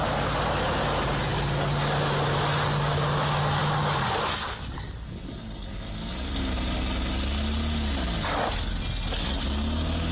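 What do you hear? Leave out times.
A compact SUV's engine is held at high, steady revs in first gear while it pulls against a tow strap, its tyres spinning on gravel.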